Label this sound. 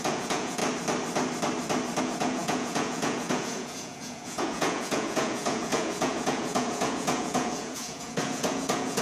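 power hammer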